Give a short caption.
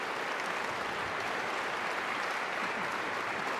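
A large concert-hall audience applauding.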